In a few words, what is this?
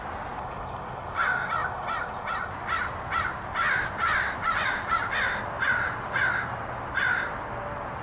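crow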